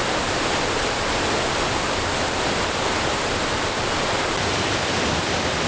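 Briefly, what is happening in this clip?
Kuang Si waterfall cascading over limestone tiers into pools: a loud, steady rush of falling water.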